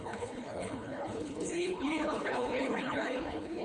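Indistinct chatter of several people talking in a room.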